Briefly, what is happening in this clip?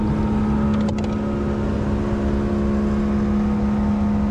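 Small fishing boat's motor running steadily under way.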